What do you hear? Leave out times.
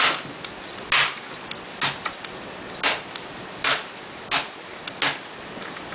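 Plastic snap clips of a Dell Inspiron 15 5547 laptop's screen bezel popping loose one after another as it is pried off by hand.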